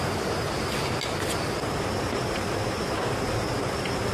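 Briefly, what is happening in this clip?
Metal parts of a dismantled diesel engine knocking and clinking as they are handled by hand.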